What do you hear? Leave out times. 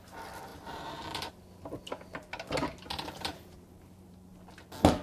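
Air-powered ARO pump of a spray etcher running, driving hot ferric chloride etchant through the spray nozzles inside the chamber: a loud, rapidly pulsing hiss that follows the pump's back-and-forth piston strokes.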